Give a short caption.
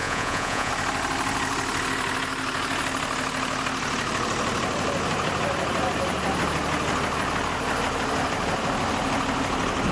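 Heavy vehicle engines, a bus and a truck, running and passing close by, with people's voices talking over them throughout.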